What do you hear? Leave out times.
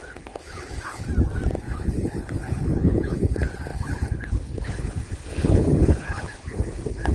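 A large flock of snow geese calling in flight overhead: many birds at once in a continuous, overlapping high-pitched chatter of calls. Gusts of wind noise come and go underneath.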